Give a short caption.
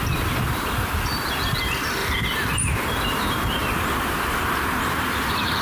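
Birds chirping over quiet outdoor background noise.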